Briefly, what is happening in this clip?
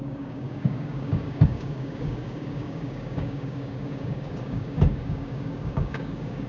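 Small portable electric blower running steadily with a hum and rush of air, set up to dry out the bare wood of a cubby. Several sharp knocks and clatters come from the unit and its cord being handled.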